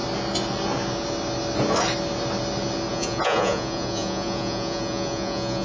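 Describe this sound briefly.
Scattered clicks and knocks of a screwdriver, plug body and wires being handled while a 250-volt 50-amp plug is wired up.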